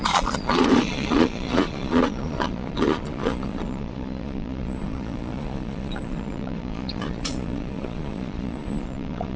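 Close-up mouth sounds of chewing a quail egg: a quick run of loud, sharp chews over the first three or four seconds. After that only a steady low hum remains, with a few faint clicks while she sips from a metal mug.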